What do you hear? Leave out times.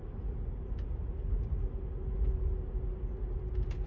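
Tesla Model 3 cabin noise while accelerating on the road: a steady low rumble of tyre and road noise with a faint steady hum, getting a little louder as the car speeds up from about 40 to 56 mph.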